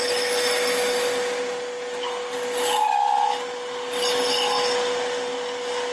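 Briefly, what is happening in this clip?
Wood lathe running with a steady hum while a skew chisel takes light cuts on a thin spinning spindle.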